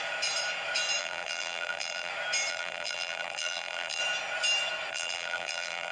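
Model train locomotive running along the layout track with a steady electric hum, over which a metallic ding repeats about twice a second.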